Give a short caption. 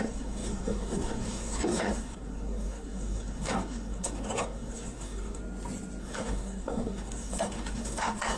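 Gloved hands working at a dishwasher's lower panels and fittings.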